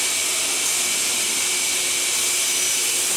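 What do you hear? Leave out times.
Double-head cutting saw running, its two circular saw heads spinning with a steady, high-pitched hiss.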